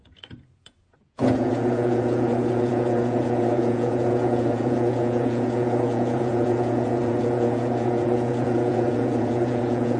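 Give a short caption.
A few light clicks of handling.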